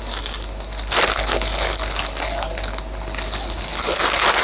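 Clear plastic saree wrapping crinkling and rustling as packets are handled, with the loudest crackle about a second in and another flurry near the end.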